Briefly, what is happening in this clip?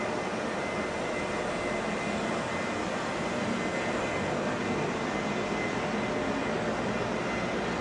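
Freight train hauled by TRA E200-class electric locomotives pulling out and passing slowly.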